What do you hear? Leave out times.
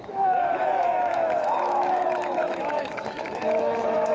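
Players and spectators shouting and calling across a soccer field, the words unclear.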